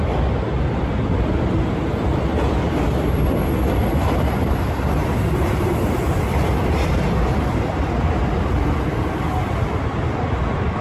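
Passenger train rolling along a station platform: a steady rumble of wheels on rail.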